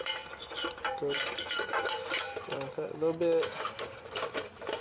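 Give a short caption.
Drinking-fountain spigot being screwed by hand into a stainless steel bowl: repeated small metal clicks and scrapes as the threaded fitting is turned.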